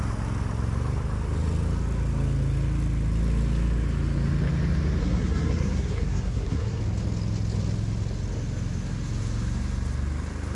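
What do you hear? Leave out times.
Argo 750 HDI eight-wheel ATV engine running under load as the machine drives through deep snow, its pitch shifting up and down.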